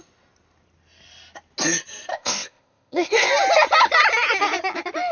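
A child sneezing: a quick in-breath, then three short, sharp sneezes within about a second, followed by loud high-pitched laughter.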